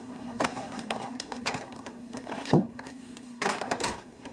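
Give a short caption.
Hand-cranked Cricut Cuttlebug die-cutting machine pressing a plate sandwich with a cutting die and mulberry paper through its rollers: a run of irregular clicks and knocks from the crank and plates.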